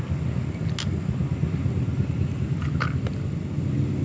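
A steady low rumble, with a few faint clicks about a second in and again about three seconds in.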